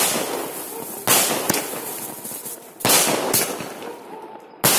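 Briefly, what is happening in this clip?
A 30-shot fancy aerial fireworks cake firing.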